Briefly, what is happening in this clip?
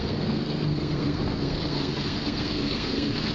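Jet ski engines running steadily at speed, a continuous drone, with wind buffeting the microphone and water rushing past the hull.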